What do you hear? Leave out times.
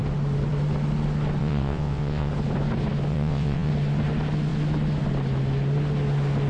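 A 2022 Yamaha VX Cruiser HO WaveRunner's 1.8-litre four-stroke engine and jet drive running at steady cruising speed, holding one even drone. Spray hisses off the hull and wind buffets the microphone.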